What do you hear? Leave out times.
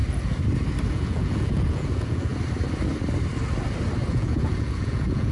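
Steady low rumble with no clear pitch.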